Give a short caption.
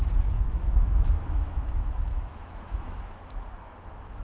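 Wind buffeting the microphone.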